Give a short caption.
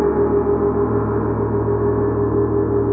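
Large Paiste planetary gong played with a soft mallet, giving a steady, dense wash of ringing overtones that shifts and swells slightly a few times without any sharp strikes.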